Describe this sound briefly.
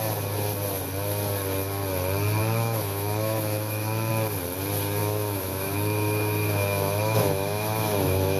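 Gasoline brush cutter's engine running while cutting tall grass.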